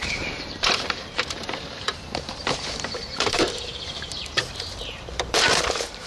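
Scattered clicks and knocks from hands working inside a computer case and on its watercooling tubing, with one louder rustling burst about five and a half seconds in.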